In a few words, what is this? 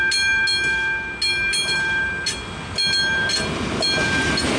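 crossing bell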